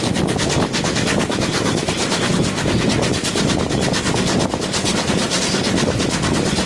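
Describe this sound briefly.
Steam-hauled train running, heard from an open carriage window: a loud, rapid, uneven clatter of exhaust beats, wheels on the rails and wind buffeting the microphone.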